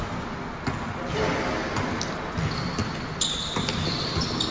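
Basketball dribbling on an indoor gym court: separate bounces that ring in the large hall. A high steady squeak comes in about three and a half seconds in.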